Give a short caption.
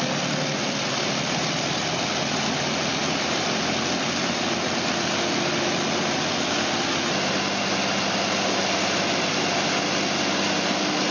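Two Rolls-Royce Merlin V12 aero engines, a Merlin 500/29 and a Merlin XX, running together on ground trailers with their propellers turning. The engine note is loud and steady, shifting pitch a few times.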